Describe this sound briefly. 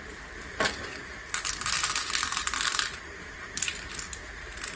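Small plastic LEGO pieces being handled and pressed together: scattered sharp clicks with stretches of light plastic rustling.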